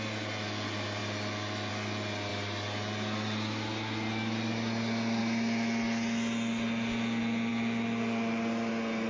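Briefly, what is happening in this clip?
Gas backpack leaf blower engine dropping toward idle.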